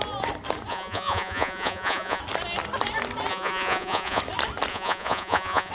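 A group of dancers clapping and stepping in a steady rhythm, with voices calling out over it.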